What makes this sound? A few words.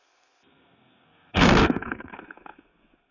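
gunshot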